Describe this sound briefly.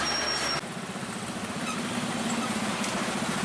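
Road traffic with heavy trucks, cars and motorbikes driving past at close range.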